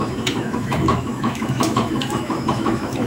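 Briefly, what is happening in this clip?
Two people eating egg biryani with their hands: faint chewing and lip smacks, with many small scattered mouth clicks and fingers working the rice on the plates, over a low steady hum.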